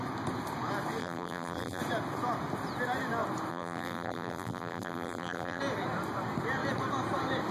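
Distant, overlapping voices of footballers calling out on a training pitch, with several short sharp thuds of a football being kicked.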